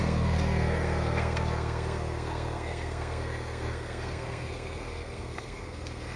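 Low engine hum, sliding slightly down in pitch and fading steadily, with faint short high chirps scattered through it.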